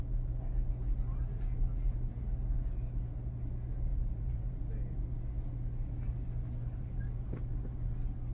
Taiwan High Speed Rail - Train speed up
Train speed up, Sony PCM D50 + Soundman OKM II
Yuanchang Township, 雲172鄉道, 26 July 2013, ~20:00